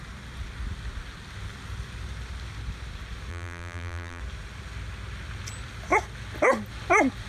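Black Labrador retriever puppy giving its vocal 'hello': four short, pitched barks in quick succession, about two a second, starting near the end, each bending down in pitch. Before them, only a low steady background rumble.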